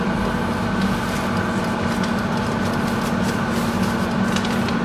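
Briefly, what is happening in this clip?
Rapido air fryer running, its fan giving a steady hum as it cooks.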